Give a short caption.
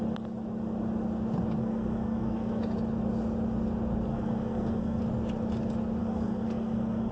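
Pickup truck engine running steadily, heard from inside the cab as a constant low hum.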